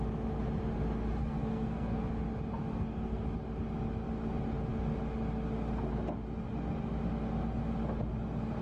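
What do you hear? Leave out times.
The 2018 Bobcat T870 tracked skid steer's 100 hp four-cylinder Kubota diesel engine running steadily.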